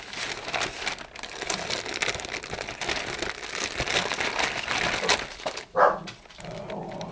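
Clear plastic bags crinkling as they are handled and opened. Near the end a dog barks once, the loudest sound.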